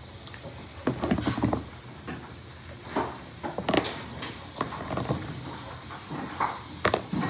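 Scattered light knocks, taps and scrapes of hands and a spoon on a plastic tub of cake batter, with short mouth noises as the batter is licked.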